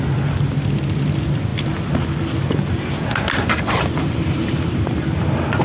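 A quick cluster of sharp clicks and knocks a little past halfway from handling a Saiga-410 shotgun at the receiver and sight, over a low steady background.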